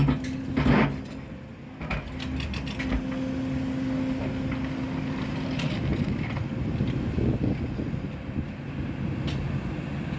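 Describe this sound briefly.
Sumitomo SH300 hydraulic excavator's diesel engine running steadily under load as it digs and swings soil into a dump truck, with a few sharp knocks and thuds of the bucket and soil.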